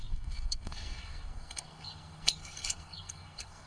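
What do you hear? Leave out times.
Small metal hardware (screws, washers and track nuts) clinking and clicking as the aluminium knuckle tubes and gussets of a kayak landing-gear kit are handled and fitted together.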